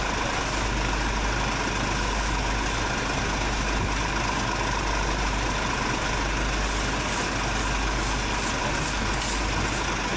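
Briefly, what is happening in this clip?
Scania fire engine's diesel engine idling steadily.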